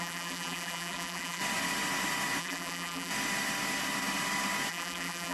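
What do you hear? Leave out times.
Food processor motor running with a steady whine, blending basil pesto while olive oil is added through the feed tube.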